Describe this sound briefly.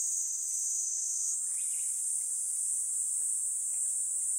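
A steady, high-pitched chorus of insects shrilling, with faint scattered crackles from kindling and thin wooden boards catching fire in a small fire grill.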